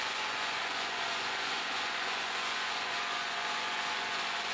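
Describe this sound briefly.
A small engine running steadily, an even mechanical noise with faint steady hum tones that does not change in level.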